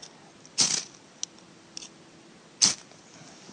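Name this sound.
ferro rod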